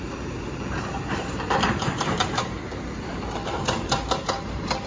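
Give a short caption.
Road-works noise.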